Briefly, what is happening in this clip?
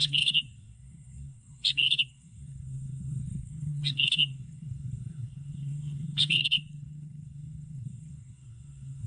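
Sooty-headed bulbul (kutilang) calling persistently.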